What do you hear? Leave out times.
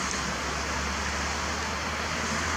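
Steady outdoor background noise, a low rumble under an even hiss.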